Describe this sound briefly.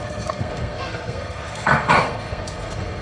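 Baby carrots being added to a cooking pot.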